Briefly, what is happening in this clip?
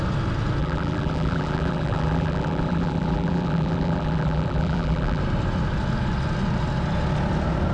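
Motorcycle riding along at road speed, heard through an action camera's microphone: a steady, loud rush of wind with the engine running underneath. The engine's pitch rises and falls slightly a couple of times.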